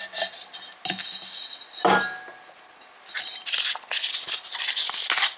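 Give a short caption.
Handling noise from a stainless steel vacuum bottle and its black plastic screw-cap parts: scattered clicks, taps and knocks.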